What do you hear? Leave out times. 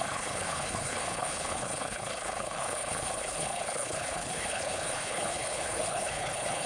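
Eurocopter EC135 air ambulance helicopter running at full power, its turbines and rotor making a loud steady noise as it lifts off and climbs away.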